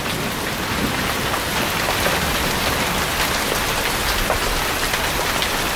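Steady rain falling, with the odd sharper drop tick, fading out near the end.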